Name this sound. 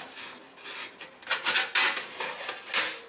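metal stove parts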